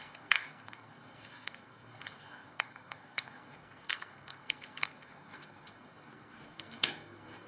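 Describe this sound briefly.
Irregular clicks, creaks and small snaps of a clockwork toy car's plastic body shell being prised apart along its seam by hand, with light knocks of handling.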